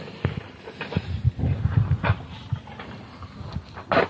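Water buffalo feeding on dry straw at a manger: irregular crunching and rustling of the fodder, with a run of low thuds in the middle.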